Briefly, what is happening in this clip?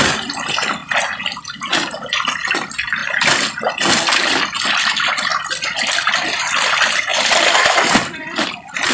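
Water splashing, with a continual run of sharp slaps, knocks and rustles as a netful of harvested milkfish is handled and loaded into sacks.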